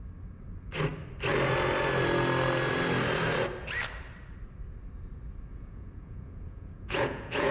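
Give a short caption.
Power drill boring into a wood board with a Forstner bit, cutting a shallow recess so a lag screw head sits below the surface.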